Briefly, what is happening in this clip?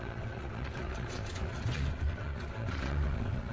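Mercury 175 hp outboard, fitted with a 200 hp ECU, idling steadily with a few knocks.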